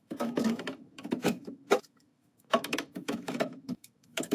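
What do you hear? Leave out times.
Hands-on restocking sounds in quick, irregular bursts.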